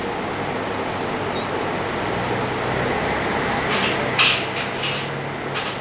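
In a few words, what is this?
small engine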